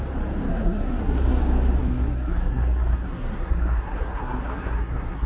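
City street traffic: a motor vehicle's engine rumble swells as it passes close by, loudest about one and a half seconds in, then eases off under steady street noise.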